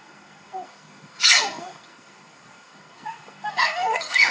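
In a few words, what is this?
squeaky toy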